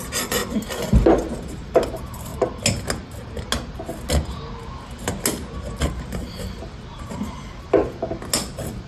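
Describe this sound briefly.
Irregular metallic clicks, taps and rattles of a hand tool and wiring against the inside of an MG TD's metal headlight shell as the wires are worked into place.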